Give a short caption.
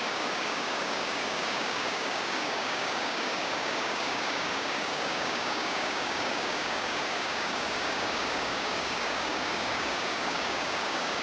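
Steady rushing of a swollen, fast-flowing river.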